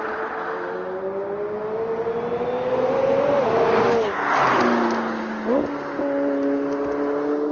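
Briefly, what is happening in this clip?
McLaren 765LT's twin-turbo V8 accelerating hard.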